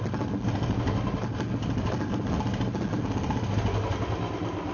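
Royal Enfield Bullet 350's single-cylinder engine idling steadily, heard close up at the outlet of a freshly fitted Indori short-bottle aftermarket silencer that replaces the stock one.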